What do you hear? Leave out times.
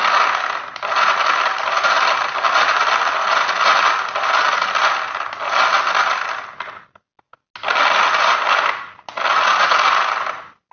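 Battery-powered toy RC car's small electric motor and plastic gears whirring as its wheels spin in the air.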